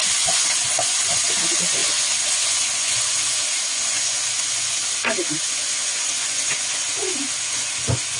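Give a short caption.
Sliced bitter gourd sizzling as it stir-fries in a stainless steel wok, a steady hiss throughout. Now and then the spatula knocks and scrapes against the pan.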